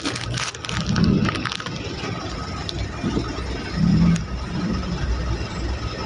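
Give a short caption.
Low rumble of a car creeping forward in queued traffic, heard from inside the cabin.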